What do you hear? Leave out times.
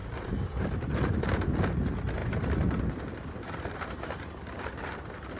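Motorcycle riding along an unpaved dirt road: a steady engine hum under wind buffeting the phone's microphone and the rumble of tyres on the rough track.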